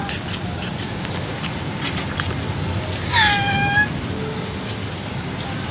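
A cat meows once, a short call sliding slightly down in pitch, about three seconds in, over a faint steady background hiss.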